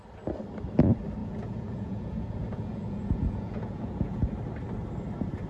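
Hoover condenser tumble dryer running: a steady motor hum with scattered knocks, the sharpest about half a second in.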